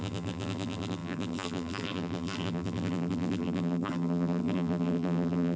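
A steady low machine hum runs throughout, with a rapid rattle of fine clicks in the first second and a half and a few sharp separate clicks and knocks from handling the wooden board speaker rig.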